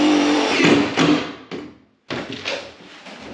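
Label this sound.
cordless drill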